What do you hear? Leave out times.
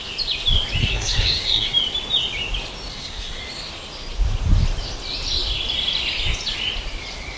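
Small songbirds at a feeder chirping in quick clusters of short, high notes, in several bouts. Irregular low rumbles and thuds run underneath.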